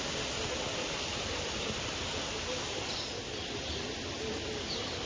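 Steady rush of a waterfall, with a couple of faint high bird chirps over it midway and near the end.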